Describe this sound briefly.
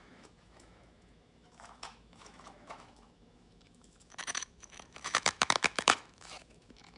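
Shaved ice made from frozen sparkling water being bitten and chewed, in irregular crunches.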